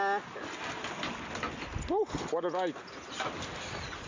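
Speedboat motor running and the propeller churning water as the boat pulls away from the jetty, with short calls of voices at the start and about two seconds in.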